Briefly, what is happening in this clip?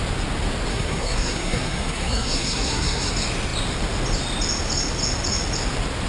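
Steady rush of a shallow, stony river, with songbirds singing above it: short chirps and several fast trilled phrases.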